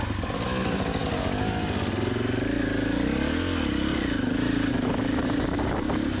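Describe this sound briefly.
KTM enduro dirt bike engine running under way.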